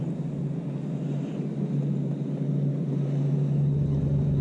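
A boat motor running steadily on the water, a low even hum.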